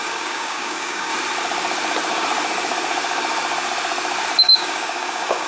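Two quick high-pitched beeps from a RunCam Split FPV/HD camera a little before the end, confirming a mode change made from its phone app, with a faint click just after. Otherwise near-silent room tone.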